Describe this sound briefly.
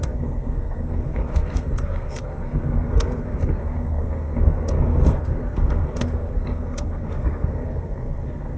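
Mountain bike rolling along a bumpy dirt path: a steady low rumble with frequent small clicks and rattles from the bike.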